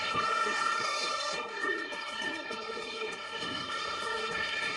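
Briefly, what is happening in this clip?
Fire engine's two-tone siren sounding continuously, switching back and forth between a higher and a lower note.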